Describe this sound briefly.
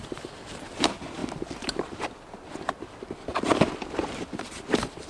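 A backpack being lifted and shouldered: fabric rustling and straps and fittings knocking in a few sharp irregular clicks, with footsteps on the moss and twigs of the forest floor.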